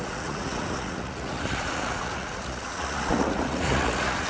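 Strong wind rushing and buffeting the microphone, a steady roar of noise with heavy low rumble that swells about three seconds in.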